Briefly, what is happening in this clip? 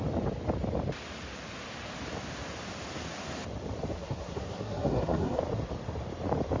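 Gulf surf breaking offshore and washing up the sand in a steady hiss. Wind gusts buffet the microphone in three spells of low rumble.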